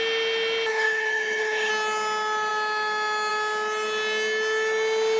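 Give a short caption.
Electric plunge router running at full speed with a steady high whine, its bit cutting into pallet wood.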